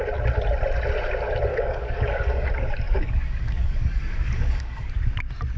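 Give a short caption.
Muffled underwater sound of a swimming pool picked up by a submerged camera: a steady low rumble and hum of water, with swimmers' bubbling and tail kicks.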